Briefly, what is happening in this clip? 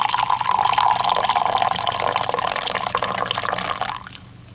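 Coffee poured in a steady stream into a ceramic mug, splashing, with the pitch of the filling mug rising slightly as it fills.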